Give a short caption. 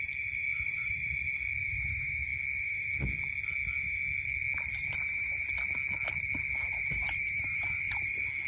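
Steady, shrill chorus of night insects holding high, unbroken tones, with scattered faint clicks and taps.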